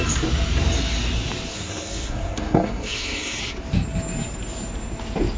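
Camera handling noise and a few knocks as the camera is carried off a city bus standing at the stop, with its engine running low underneath and a brief hiss a little past the middle.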